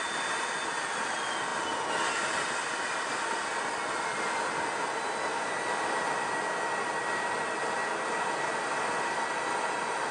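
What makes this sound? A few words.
jet engine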